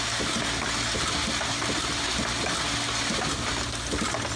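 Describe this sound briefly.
Camdex automatic ammunition loading machines running: a steady motor hum under constant rapid metallic clinking of brass cases and cartridges.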